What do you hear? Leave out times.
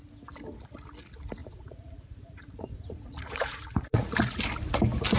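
Hands squelching and splashing in shallow muddy rice-field water while groping through the mud for fish, with irregular wet slaps and sloshes over a steady low rumble.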